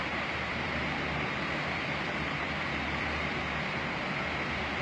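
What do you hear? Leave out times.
Muddy floodwater rushing down a street in a flash flood: a steady, unbroken rush of water noise.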